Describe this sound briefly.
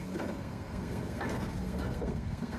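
Singapore MRT train heard from on board.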